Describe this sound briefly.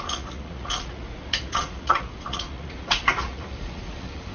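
Hand tools and small metal engine parts clinking as they are handled: irregular light metallic clicks, several close together at times, over a faint steady low hum.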